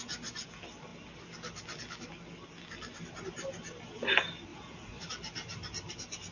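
A paper blending stump rubbed quickly back and forth on drawing paper, blending coloured pencil. It comes as three faint runs of short strokes, about eight a second, with a brief louder sound about four seconds in.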